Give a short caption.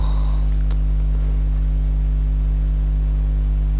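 A steady low hum with several overtones, with a few faint computer mouse clicks as items in a settings window are selected.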